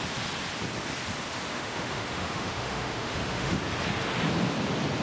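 Heavy storm surf: big waves breaking and rolling in, a steady rush of churning water under a strong southerly wind, swelling slightly toward the end.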